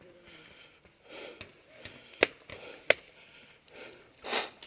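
Two sharp paintball cracks about three-quarters of a second apart, near the middle: paintballs fired or hitting cover close by. A short breathy sound follows near the end.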